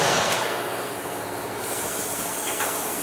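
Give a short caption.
Power tool noise while the exhaust pipe clamps are worked on.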